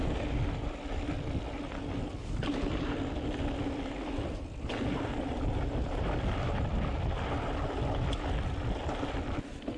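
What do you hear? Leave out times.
Hardtail mountain bike riding a dirt trail.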